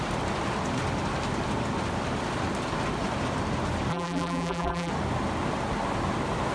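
Steady rain falling: an even, unbroken hiss with no let-up.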